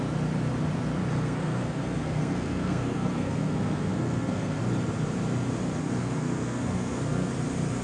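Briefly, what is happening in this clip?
An engine running steadily, a constant low hum with no change in speed.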